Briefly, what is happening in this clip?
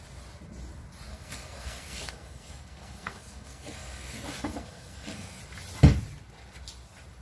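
Indistinct handling and movement noises over a low background.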